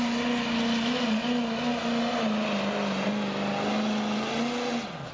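Chevrolet Silverado 2500HD's Duramax diesel V8 at full throttle, pulling a weight-transfer sled. The engine note holds high and steady, dips slightly in pitch midway, then winds down quickly near the end.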